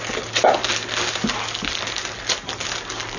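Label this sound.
packaging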